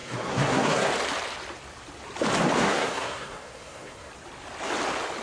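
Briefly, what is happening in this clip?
Small waves breaking and washing onto a pebble shore.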